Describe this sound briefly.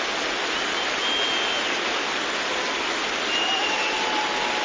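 A large audience applauding steadily, with several long high whistles over the clapping.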